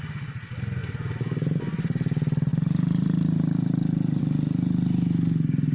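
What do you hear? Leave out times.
A small combustion engine running steadily nearby.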